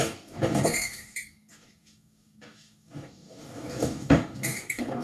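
Kitchen dishes and utensils clattering and knocking on a counter in several separate handlings, the sharpest one just before four and a half seconds in; then water starts running steadily from a tap about four and a half seconds in.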